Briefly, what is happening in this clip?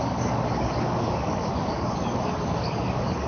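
Small songbirds chirping and calling over a steady background hiss of outdoor noise.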